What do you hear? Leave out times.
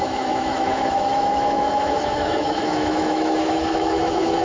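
Razor 750-watt electric bike's motor and drive whining under way.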